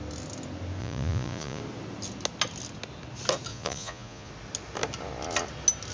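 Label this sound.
ratchet wrench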